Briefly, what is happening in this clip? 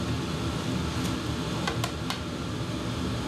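Ceramic bowls knocking and clinking as they are set down one after another on a stainless-steel kitchen counter, about seven sharp knocks, over the steady hum of a commercial gas range and kitchen ventilation.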